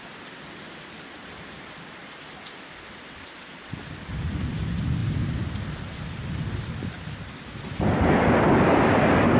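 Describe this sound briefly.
Thunderstorm: heavy rain falling steadily while thunder rumbles.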